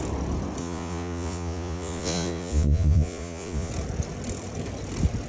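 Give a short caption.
Old mountain bike rolling along tiled paving.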